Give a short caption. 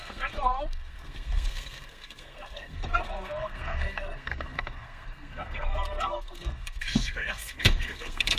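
Muffled voices of a rescue crew heard from inside a car.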